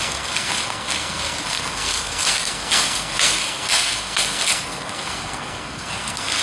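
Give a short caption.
Hatchet chopping the side shoots off a green, leafy poplar branch.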